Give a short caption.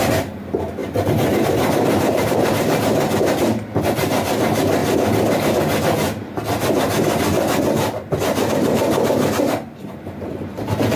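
Coconut being hand-grated on a metal grater in a wooden frame.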